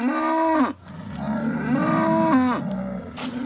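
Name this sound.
bull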